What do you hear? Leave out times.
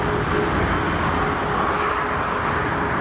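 Boeing 777-300ER's GE90-115B turbofan engines running at low power, a steady whine over a continuous rush.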